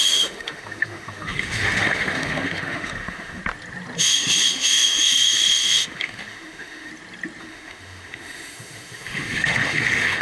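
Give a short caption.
Scuba diver's regulator breathing underwater: a hissing inhalation.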